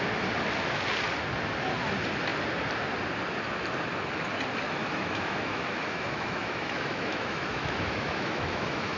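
Steady outdoor wind rushing across the microphone, an even noise with no pitch.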